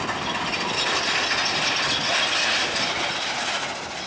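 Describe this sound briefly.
A Boeing 777's twin turbofan engines running at taxi power as the jet rolls past.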